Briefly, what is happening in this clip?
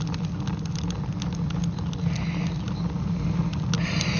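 Wood fire burning in a rocket stove's firebox: a steady low rush of the draft with frequent sharp crackles and pops from the burning wood.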